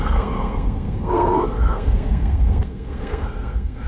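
A man's breathing with one sharp, breathy intake about one and a half seconds in, over a steady low rumble.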